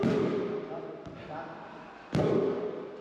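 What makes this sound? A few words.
boxing glove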